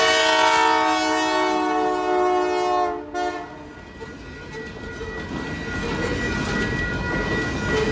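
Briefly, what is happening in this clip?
Diesel locomotive's multi-note air horn sounding the grade-crossing signal: long, long, short.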